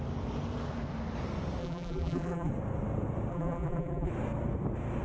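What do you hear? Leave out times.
Kawasaki Z650 motorcycle's parallel-twin engine running steadily while riding, with wind buffeting the microphone.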